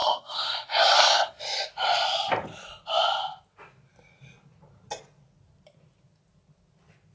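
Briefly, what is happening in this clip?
A boy gasping and panting hard from the shock of sitting in cold bath water.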